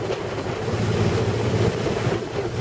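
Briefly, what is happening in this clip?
Powerboat engine running at speed with a steady drone, over rushing water from the boat's wake and wind buffeting the microphone.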